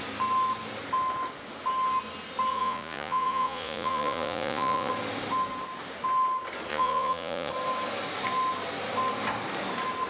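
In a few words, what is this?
reversing alarm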